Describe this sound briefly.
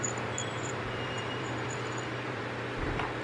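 Steady low hum and hiss of room background noise.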